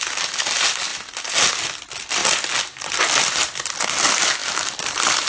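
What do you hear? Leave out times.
Clear plastic wrap crinkling as hands handle it and peel it off a rolled kit.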